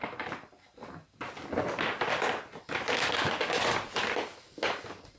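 Paper gift bag rustling and crinkling as it is handled and something is put inside, in irregular bursts that are loudest in the middle, with a sharp knock a little after four and a half seconds in.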